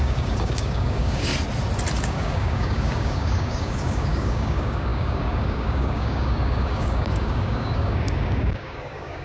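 Low, steady wind noise buffeting the microphone, with a few sharp clicks from handling of the rod. The low noise cuts off suddenly about eight and a half seconds in.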